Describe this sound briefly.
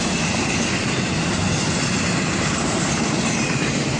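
Container flatcars of a Florida East Coast Railway intermodal freight train rolling past close by: a steady, loud rumble and rattle of steel wheels on the rails, with a thin high wheel squeal over it.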